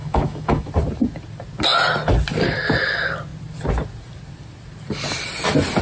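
A person's faint breathing between sentences, with a sharp breath about one and a half seconds in and softer breaths near the end, over small clicks of movement.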